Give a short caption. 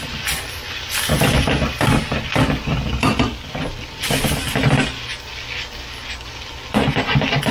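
Frying pan of fried rice being stirred with a spatula: irregular scrapes and knocks against the pan over a low sizzle.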